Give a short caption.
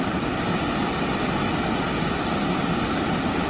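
Water pouring over a small curved concrete weir into a stream.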